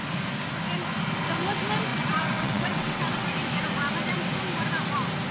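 Steady low aircraft engine rumble, with a faint, unclear voice underneath.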